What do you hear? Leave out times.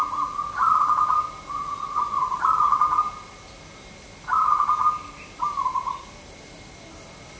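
Zebra dove (perkutut) cooing.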